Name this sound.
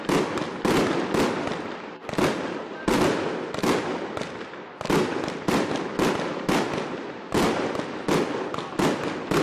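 fireworks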